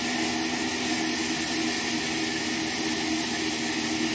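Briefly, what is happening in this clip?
Horizontal band sawmill with an electric motor running steadily, a constant hum under a hissing whine from the blade.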